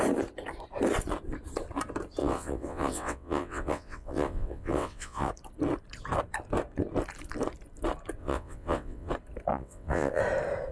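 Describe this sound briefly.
Slurping and chewing of thick stir-fried noodles.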